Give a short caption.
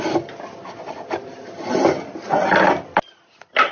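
A wooden marking gauge's steel pins scratching across a wooden beam in a series of short scribing strokes, about seven of them. They stop suddenly, and a few light knocks of the wood being handled follow.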